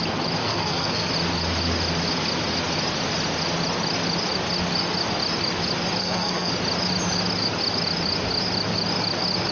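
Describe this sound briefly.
Insect chorus in summer grassland.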